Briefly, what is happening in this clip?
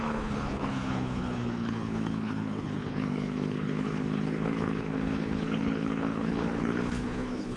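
Race motorcycle engine on a track, revs climbing and falling again and again, with several sharp drops in pitch at gear changes.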